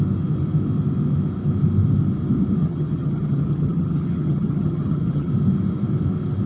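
Thermwood 5-axis CNC router running, its gantry axes driven by Siemens 1FT5 servo motors: a steady low hum with a few faint, steady higher tones above it.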